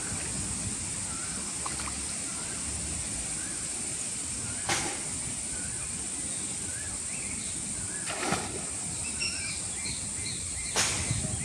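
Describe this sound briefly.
Riverside ambience: a steady high-pitched insect drone with a small bird chirping repeatedly, and a few short splashes in shallow water.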